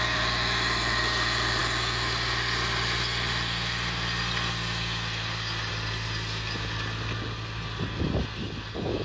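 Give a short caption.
New Holland tractor's diesel engine running steadily while pulling a cultivator through dry soil, a constant low drone.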